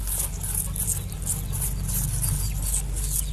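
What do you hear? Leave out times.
Several baby rabbits nibbling and chewing an apple.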